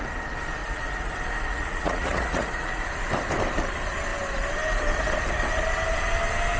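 Electric mountainboard's steel helical gear drive (7:1 reduction) whining as it rides, the whine dipping about four seconds in and then slowly climbing, over a low rumble of the wheels on the road. The wheels clatter over brick paving and a rail track about two and three seconds in.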